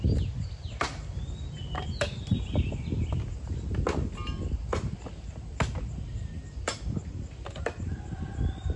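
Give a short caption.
Pieces of firewood knocking together as they are handled and stacked.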